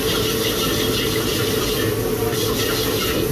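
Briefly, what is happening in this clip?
Chopped onions sizzling in a wok over a gas burner, with a long ladle stirring and clanking against the wok.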